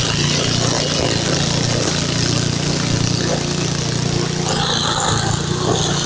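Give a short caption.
Cub Cadet wheeled string trimmer's Kohler four-stroke petrol engine running steadily under load as it cuts through tall grass and weeds.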